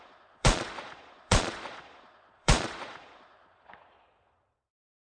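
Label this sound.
gunshot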